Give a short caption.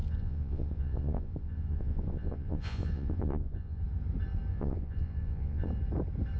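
GE P42DC diesel locomotive running as it slowly pulls a passenger train out of the station, with a deep steady rumble and a bell ringing at an even pace.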